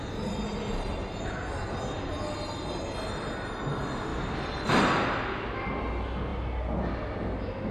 Inside one of the two main cube halls of the architecture. The sound of doors and steps reverbing in the high and huge glass and steel construction.
This recording is part of the exhibition project - sonic states
soundmap nrw - sonic states, social ambiences, art places and topographic field recordings
Düsseldorf, Germany, 23 November, 14:15